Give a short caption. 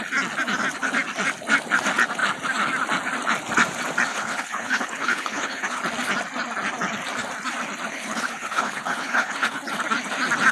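A large flock of domestic ducks quacking in a dense, overlapping chorus without a break as they crowd round to feed.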